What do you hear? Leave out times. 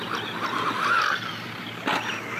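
Team Associated RC10B5 rear-motor electric buggy running on a dirt track: its brushless motor and tyres surge and ease with the throttle, with a faint high whine.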